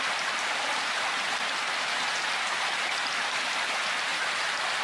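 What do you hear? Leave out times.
Steady rain falling in a forest: an even, continuous hiss with scattered single drops ticking through it, a couple of them sharper than the rest.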